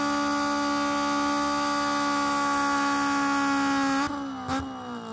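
Honda hatchback's engine held steady at high revs during a burnout. About four seconds in the revs fall away, and a few sharp cracks follow, the loudest near the end.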